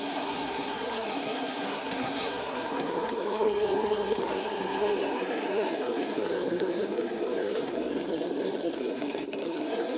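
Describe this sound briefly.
Traxxas TRX-4 RC crawler driving, its electric motor and gears whirring steadily with some rattle and scrape.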